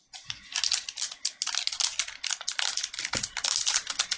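Red foil trading-card pack crinkling as it is torn open by hand, a dense run of sharp crackles starting about half a second in.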